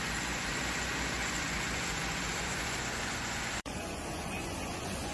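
Massey Ferguson 385 tractor's diesel engine running steadily under load with an even low pulse, driving a wheat thresher through its PTO shaft. A momentary break about four seconds in, after which the thresher and engine run on together with a duller sound.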